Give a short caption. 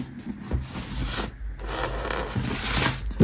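Cardboard shipping box being handled and shifted on a wooden tabletop: steady scraping and rubbing of cardboard, with scattered light knocks and clicks.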